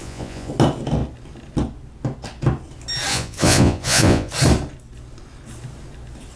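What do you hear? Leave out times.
Power drill-driver driving screws through a wooden bracket into plastic drywall anchors. It runs in a series of short trigger bursts.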